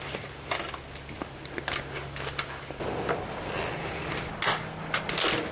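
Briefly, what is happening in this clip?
Irregular sharp metallic clicks and taps of hand-handled timing-belt tensioner hardware (stud, washer, pulley) on a VW ABA 2.0 engine as the old tensioner post is swapped for new parts.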